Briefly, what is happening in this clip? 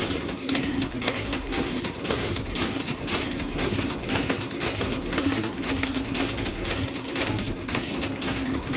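Industrial sole-stitching machine running steadily, stitching the new leather outsole to the shoe's welt.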